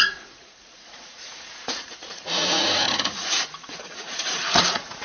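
Microwave door clicking open, then knocks and about a second of paper rustling as a microwave popcorn bag is handled and taken out.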